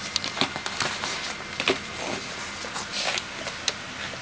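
Dog rain apron of waterproof fabric rustling as it is handled, flipped over and laid on a wooden floor, with scattered light clicks and taps.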